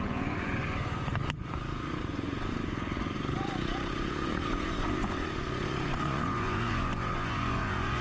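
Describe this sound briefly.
KTM 250 XC-F four-stroke single-cylinder dirt bike engine running under throttle on a muddy trail, its revs rising and falling repeatedly, with a few sharp knocks along the way.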